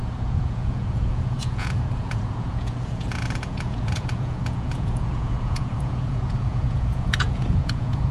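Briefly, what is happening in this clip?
Scattered light metallic clicks and clinks of a replacement carburetor and its linkage being handled and fitted onto a generator engine's intake, over a steady low hum.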